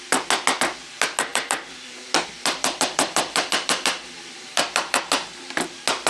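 Rapid runs of sharp knocks on a box-jointed wooden box, about five half a second in groups of four or more strikes with short pauses between.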